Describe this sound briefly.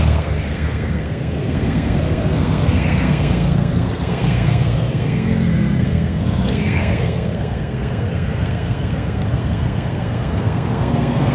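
Road traffic passing close by.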